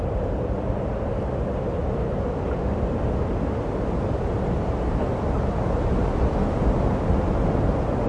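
Steady wind noise on the microphone outdoors, a low rumbling hiss that holds without a break and grows slightly louder in the last few seconds.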